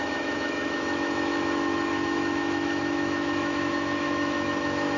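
Benchtop metal lathe running with a bar turning between the chuck and a tailstock live centre: a steady machine hum with a faint high whine, stepping up in level right at the start.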